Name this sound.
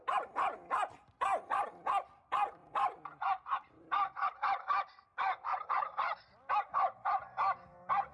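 dog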